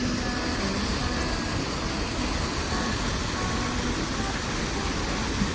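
River water pouring over a small concrete weir into a pool, a steady rushing with no change in loudness.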